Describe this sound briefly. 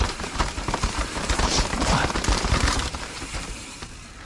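Mountain bike riding over a rough dirt trail strewn with dry leaves and stones: tyres crackling over the leaves and gravel.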